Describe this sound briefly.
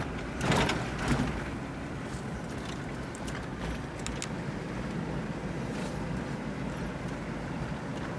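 Cabin noise from inside a moving vehicle: a steady engine and road rumble.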